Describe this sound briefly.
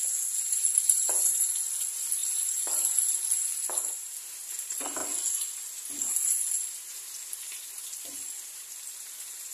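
Chopped onions and peppers sizzling as they fry in oil in a nonstick pan, with scattered knocks and scrapes as chopped tomatoes are scraped in from a cutting board and stirred with a wooden spoon.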